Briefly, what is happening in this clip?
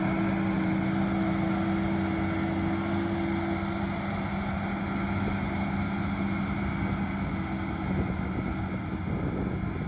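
Krone Big X 630 self-propelled forage harvester chopping grass, its engine and chopping drum making a steady hum with a whine over it, with the Fendt tractor and trailer running alongside.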